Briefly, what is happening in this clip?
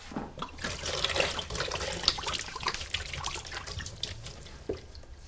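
Washing up at a kitchen sink: water splashing and running, with dishes and utensils clinking in short clicks.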